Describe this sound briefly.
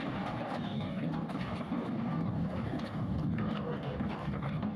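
Hitachi hydraulic excavator's diesel engine running steadily under load as it loads soil into a steel dump truck bed, with scattered knocks of soil and rock landing in the bed.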